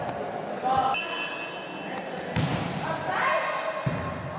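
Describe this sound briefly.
A volleyball being struck several times in a rally, sharp slaps ringing in a large hall, with players shouting and calling between the hits.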